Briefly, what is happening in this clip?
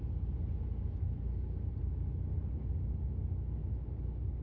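Steady low drone of a lorry's engine and road rumble heard inside the cab while cruising at a constant speed.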